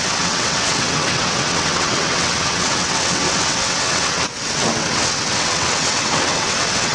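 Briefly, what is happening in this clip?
Steady, loud din of sawmill machinery, with cants carried on transfer chains and conveyor rolls to a bull edger.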